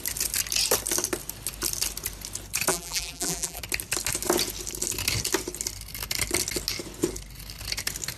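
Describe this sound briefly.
A knife blade cutting and shaving thin layers off a bar of dry soap: dense crisp crackling and scraping as curls and flakes break away.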